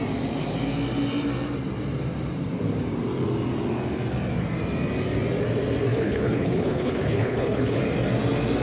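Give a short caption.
A field of modified race cars' V8 engines running laps of a short oval track.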